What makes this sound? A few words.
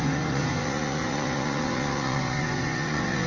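motor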